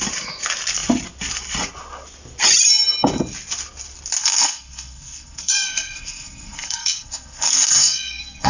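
Plastic cling film crinkling as it is pressed over a plate, and being pulled off its roll in a few pulls with brief high squeaks, with one sharp tap about three seconds in.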